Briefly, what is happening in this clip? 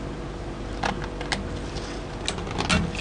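Sharp metallic clicks as a snap ring is pried out of the overdrive servo bore of a Ford AOD transmission case.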